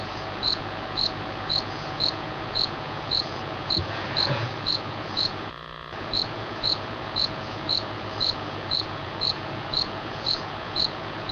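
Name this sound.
cricket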